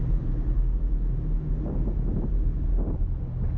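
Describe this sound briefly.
Heavy wind buffeting the microphone, a dense low rumble with scattered knocks.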